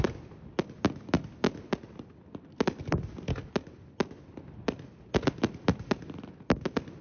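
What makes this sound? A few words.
fireworks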